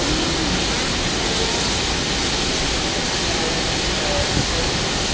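Steady hiss of steam from a small narrow-gauge steam locomotive drawing into a station, with faint voices in the background.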